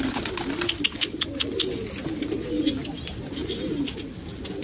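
A flock of domestic pigeons cooing, several birds overlapping, with a quick run of short clicks about a second in.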